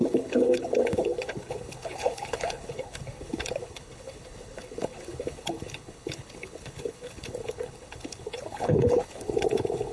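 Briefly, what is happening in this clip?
Sea water swishing and gurgling as heard underwater through a camera, muffled.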